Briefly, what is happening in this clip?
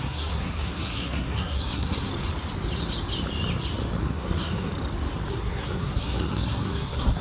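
Domestic cat purring steadily, a continuous low rumble, while being stroked on the head and neck.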